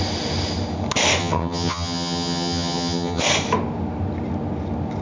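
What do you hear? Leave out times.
Compressed air hissing out of a manual 5/2 rotary switch valve's exhaust flow control units in repeated bursts as the knob is turned back and forth, driving a double-acting pneumatic cylinder in and out.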